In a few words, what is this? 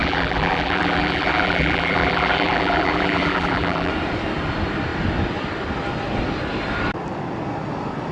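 jet engine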